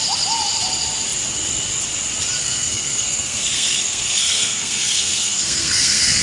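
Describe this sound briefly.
Forest ambience: a steady high insect-like drone.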